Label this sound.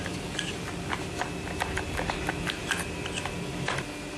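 plastic handling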